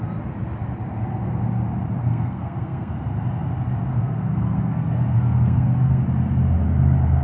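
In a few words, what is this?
traffic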